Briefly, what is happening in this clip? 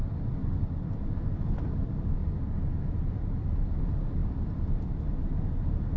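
Steady cabin noise inside a Boeing 787-8 airliner: an even, low rumble of the engines and airflow that holds level throughout.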